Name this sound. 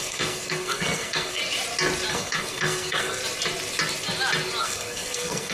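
stirring pan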